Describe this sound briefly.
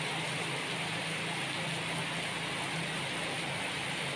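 Steady rain falling on broad-leaved plants, an even hiss of drops on the leaves.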